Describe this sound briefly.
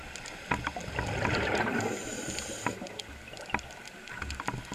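Scuba diver breathing through a regulator, heard underwater: a short hiss on each inhale.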